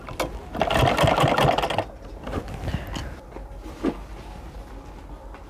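Usha sewing machine running in one short burst of rapid stitching, about half a second in and lasting about a second, with a few sharp clicks of the mechanism before it and lighter clicks after.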